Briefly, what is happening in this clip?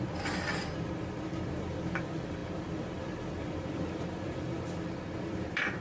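Steel spoon clinking and scraping against a small glass bowl while stirring chopped onion, green chilli and chilli powder: scattered sharp clinks.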